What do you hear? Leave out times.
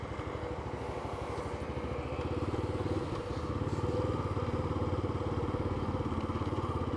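Yamaha FZ25 single-cylinder motorcycle engine running under way while riding at street speed, with a steady drone and wind rush on the microphone.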